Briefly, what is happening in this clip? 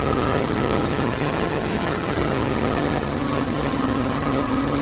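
Passenger boat's engines running with a steady drone heard from the open deck.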